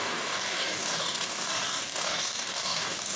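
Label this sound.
truck engine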